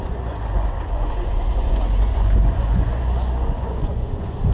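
Wind buffeting the camera's microphone, a loud, uneven low rumble, over a faint murmur of many voices.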